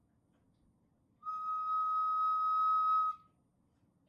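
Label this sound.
recorder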